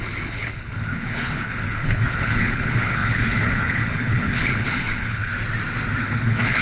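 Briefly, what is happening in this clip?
Snowboard running down a groomed slope: the board scraping over packed snow, with wind rushing over the action camera's microphone.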